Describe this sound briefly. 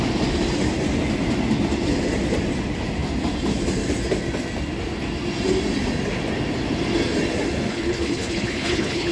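Norfolk Southern freight train's mixed cars (tank cars, covered hoppers and gondolas) rolling past close by at a steady pace, steel wheels running on the rails, with a steady low tone under the wheel noise.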